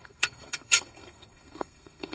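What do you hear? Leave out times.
Sounds of a meal: spoons clicking against bowls and plates and quiet chewing.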